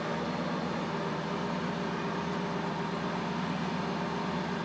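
Lamborghini Gallardo SE's V10 idling steadily through an aftermarket Tubi exhaust.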